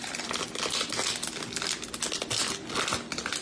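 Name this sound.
card pack wrapper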